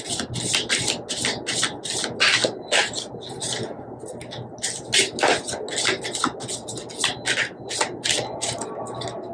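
A deck of tarot cards shuffled by hand: a quick run of papery card slaps that thins out in the second half, while the reader draws a card to clarify the King of Cups.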